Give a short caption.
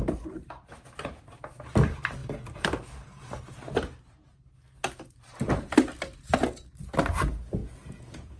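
Cardboard box being unpacked by hand: flaps scraping and knocking, and plastic packaging crinkling in irregular bursts.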